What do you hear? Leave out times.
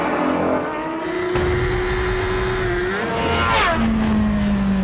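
Honda CBR1000RR Fireblade inline-four engine revving hard on track.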